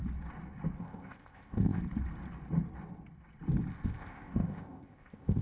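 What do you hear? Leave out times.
Double sculling shell under way, heard from on board.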